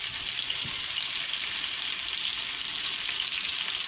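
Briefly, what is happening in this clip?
Chicken breast frying in hot oil in a cast-iron skillet.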